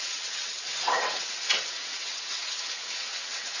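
Thin pancake batter sizzling steadily in two hot frying pans, a continuous high hiss.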